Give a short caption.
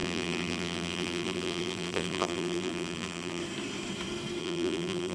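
HO scale model train running along the track, giving a steady mechanical hum.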